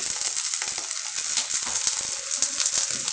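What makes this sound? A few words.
frying food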